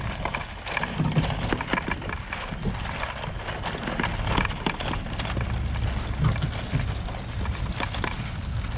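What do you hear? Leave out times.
Chain-link fence drag weighted with wooden pallets clattering and scraping over rough, dry pasture ground as it is towed, a continuous rattle of knocks over a low rumble from the towing vehicle.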